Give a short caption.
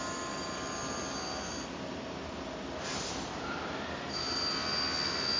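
CNC machining center milling a metal part: the spindle's steady high whine over the noise of the cutter in the metal.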